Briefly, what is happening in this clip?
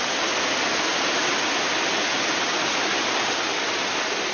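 Dry Falls waterfall heard up close: a loud, steady rush of falling water.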